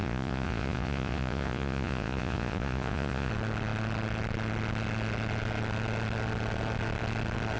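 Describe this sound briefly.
Steady drone of a model Spitfire's electric motor and propeller in flight, picked up by the onboard cockpit camera, holding one pitch at constant throttle over a hiss of rushing air.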